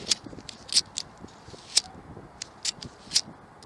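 Disposable lighter's spark wheel being flicked over and over with a thumb to test it: about six sharp, scratchy clicks spread unevenly across four seconds.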